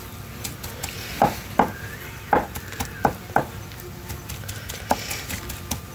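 Kitchen knife chopping offal into mince on a wooden board: about half a dozen sharp, irregularly spaced chops, most of them between one and a half and three and a half seconds in.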